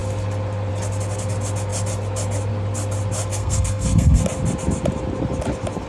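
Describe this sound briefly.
Coloured pencil scratching and rubbing on sketchbook paper in short spells of strokes, over a steady low hum.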